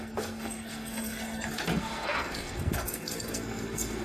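A sliding patio door being handled and slid open: clicks, rattles and a metallic jangle, with one sharp knock a little under two seconds in.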